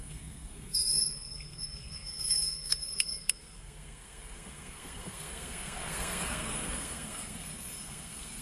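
Road and engine noise inside a moving car's cabin: a steady low rumble, with three sharp clicks about two and a half seconds in and a hiss that swells and fades around five and a half to six and a half seconds in.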